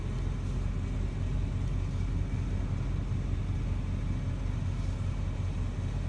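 A steady low rumble with a hum, with a couple of faint clicks near the end.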